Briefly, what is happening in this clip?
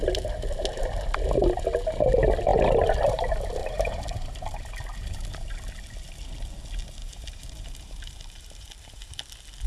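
Muffled underwater sound of sloshing and bubbling water, with scattered short knocks and clicks.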